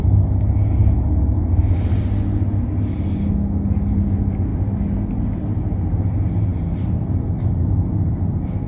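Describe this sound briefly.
Passenger lift built in 2011 starting a run.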